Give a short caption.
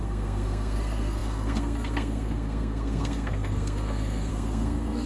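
Backhoe loader's diesel engine running steadily while its arm digs and dumps soil.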